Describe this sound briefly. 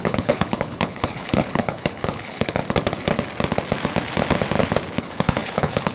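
Fireworks display firing a dense, rapid barrage.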